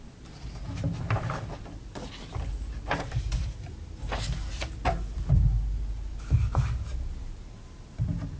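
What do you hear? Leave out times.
Papers and photographs handled in a cardboard box.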